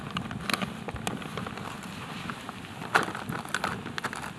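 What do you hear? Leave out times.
Wood campfire in a stone fire ring crackling, with irregular sharp pops, a handful of them louder than the rest.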